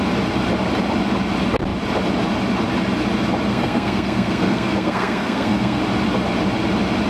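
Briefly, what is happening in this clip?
Honda CR-V's defroster blower running at full blast, a loud, steady rush of air filling the cabin.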